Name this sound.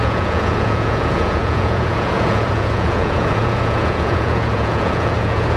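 diesel engine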